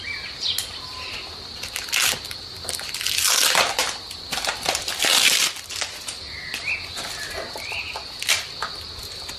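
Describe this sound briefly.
Plastic wrapping on new motorcycle tyres crinkling and rustling in irregular bursts as the tyres are handled, over a steady high-pitched hiss.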